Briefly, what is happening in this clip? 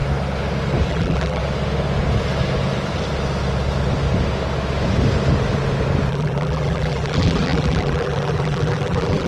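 A steady low mechanical drone from distant machinery, with its hum coming and going, mixed with wind noise on the microphone.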